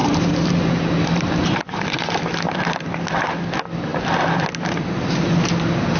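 Steady low hum of an airliner cabin's air system, with clothing rustling and brushing against the phone's microphone. The sound drops out briefly twice, about one and a half and three and a half seconds in.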